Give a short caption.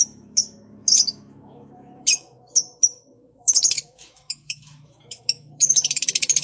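Lovebirds making shrill chirps in short bursts.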